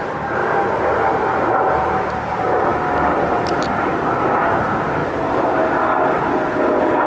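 An aircraft flying past, its engine tone falling slowly in pitch.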